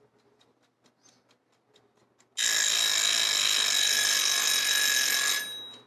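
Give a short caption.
Mechanical wind-up dial timer: light clicking as its dial is turned by hand.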